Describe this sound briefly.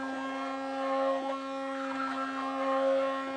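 Electric stick blender running steadily with a constant motor hum while pureeing cooked tomato sauce in a pot, with occasional light knocks.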